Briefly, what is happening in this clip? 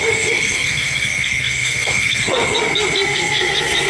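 Night chorus of frogs and insects in a rice field: a steady high drone.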